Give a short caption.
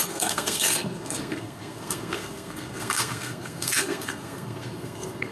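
Crisp, hollow puchka (pani puri) shells crackling and crunching as they are chewed and broken open by hand, in short scattered bursts of sharp crackles.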